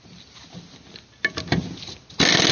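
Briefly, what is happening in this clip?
Air impact wrench hammering the ball-tube lock nuts down into a Ford 6.0L Powerstroke diesel's high-pressure oil rail until they bottom out.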